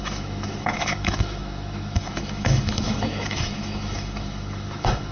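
A few short light taps and clicks of trading cards being handled and set down on a table, the loudest about two and a half seconds in, over a faint steady hum.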